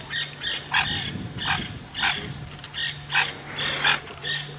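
African wild dogs twittering: short, high chirping calls repeated about two or three times a second, the contact calls of the pack regrouping.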